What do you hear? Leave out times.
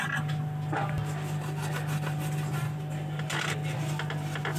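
A steady low hum under a few sharp taps and knocks from tools and hands on a repair workbench.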